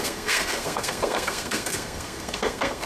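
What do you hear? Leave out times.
Hand tools and metal fittings clicking and knocking irregularly while a BMW E30 bonnet is unbolted from its hinges and stay.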